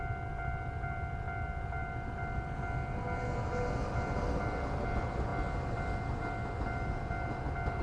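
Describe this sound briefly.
Passenger train passing a level crossing.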